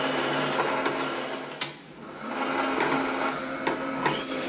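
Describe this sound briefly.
Benchtop drill press running, a 5.8 mm twist drill boring into a linen-phenolic plate.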